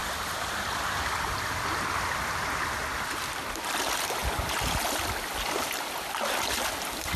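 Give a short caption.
A shallow river runs steadily over stones.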